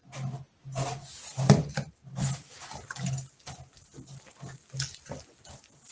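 Hands squeezing and kneading a wet, sticky pulque bread dough as more pulque is worked in: irregular wet squelches and slaps, a few each second.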